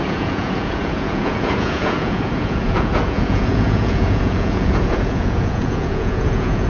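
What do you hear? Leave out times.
A pair of DF11G diesel locomotives running light on the tracks: a continuous diesel rumble with wheels clicking over the rail.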